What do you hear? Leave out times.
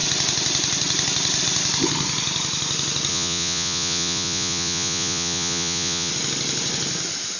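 Stuart Double 10V twin-cylinder vertical model steam engine running with a hiss and a rapid, even exhaust beat, starting after a push on the flywheel because its valve timing is poorly adjusted.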